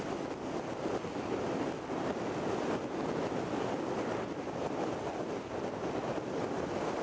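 Steady rush of wind over the microphone of a camera riding on a moving vehicle, with road noise mixed in.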